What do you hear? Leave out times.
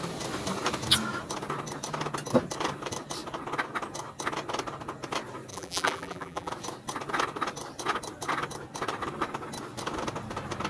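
Cricut Explore Air 2 cutting machine running a test cut: its motors whir in short stop-start moves as the blade carriage and mat shift back and forth, with rapid clicking throughout.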